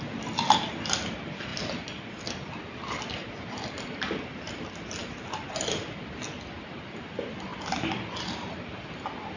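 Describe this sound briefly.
Close-up chewing and crunching of raw bird's eye chilies, with scattered wet mouth clicks.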